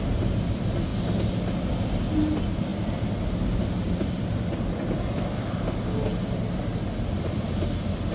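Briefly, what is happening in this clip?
Freight train's tank cars rolling past, steel wheels running over the rails with a steady rumble.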